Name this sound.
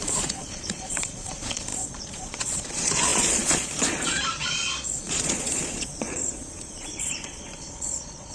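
chicken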